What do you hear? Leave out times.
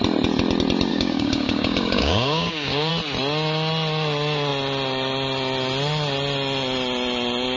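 Large Stihl two-stroke chainsaw cutting through a thick trembesi trunk. The engine holds a steady loaded pitch through most of the cut.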